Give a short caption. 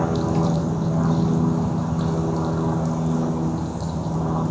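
Steady low mechanical hum holding one pitch, like a machine or motor running nearby.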